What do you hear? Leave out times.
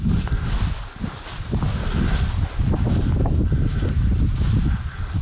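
Footsteps swishing and crunching through tall dry field grass, with a low rumble of wind and body movement on the microphone.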